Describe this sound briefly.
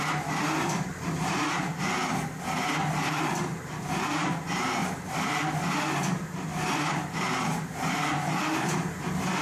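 CNC vertical milling machine running a test program.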